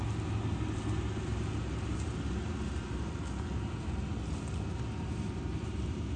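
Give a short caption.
Combine harvester's diesel engine running steadily, an even drone that does not change speed.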